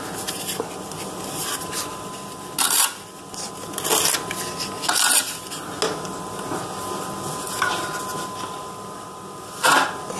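A steel notched trowel scraping thinset mortar: about six short scrapes and knocks as the mortar is scooped up and spread onto the wall, the loudest two near the end.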